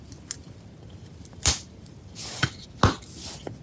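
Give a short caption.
A few sharp wooden knocks and clicks from a pine board being handled on the metal table of a drill press.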